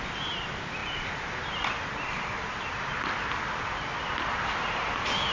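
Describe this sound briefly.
Distant tennis ball strikes on racket strings.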